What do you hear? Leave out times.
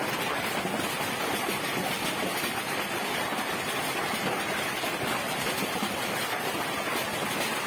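Heavy hailstorm: hailstones and rain pelting down without a break, a dense, steady clatter of countless small impacts.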